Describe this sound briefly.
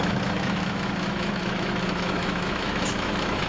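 Volvo A25C articulated haul truck's six-cylinder turbo diesel running steadily as the truck is driven.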